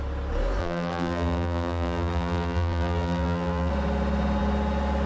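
Excavator's diesel engine and hydraulics, rising in pitch about half a second in and then running steady, as the machine works its arm to hook the quick coupler onto a bucket.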